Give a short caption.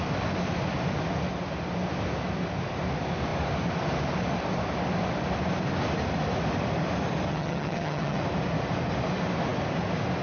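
Autorack freight cars rolling past steadily: a continuous rumble of steel wheels on rail.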